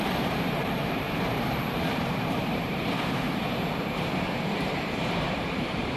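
Moscow Metro train running at speed, heard from inside the carriage: a loud, steady rumble of wheels on the rails.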